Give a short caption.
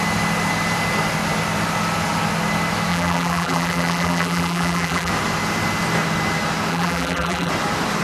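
A tractor engine running steadily under load as it pulls a large square baler through wheat straw, with a thin steady high whine over the engine note.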